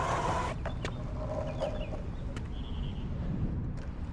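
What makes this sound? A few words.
longboard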